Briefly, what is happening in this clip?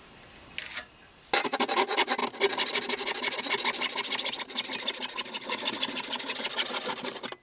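A few light knocks as the board is handled.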